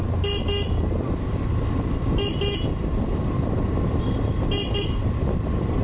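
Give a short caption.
Hero Xtreme 125R motorcycle riding along with steady engine and wind noise, its horn sounded in about six short beeps, the first one longer.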